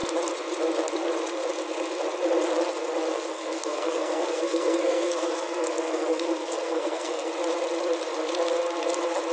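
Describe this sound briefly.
Many yellowjacket wasps buzzing inside a plastic wasp trap, heard through a contact microphone clipped to the trap, which gives a steady, layered buzz. Light ticks and tapping run through it as wasps strike and crawl on the plastic walls.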